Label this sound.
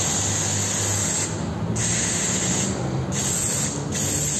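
spray can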